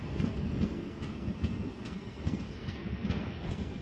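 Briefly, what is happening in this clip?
Telangana Express passenger coaches running at speed: steady running noise of the wheels on the track with repeated clickety-clack as the wheels pass over rail joints, heard from an open coach door.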